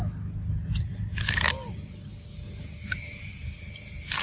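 A monkey eating a corn cob: two sharp crunchy snaps, one about one and a half seconds in and one near the end, over a steady low rumble. A short falling chirp-like call sounds right at the start.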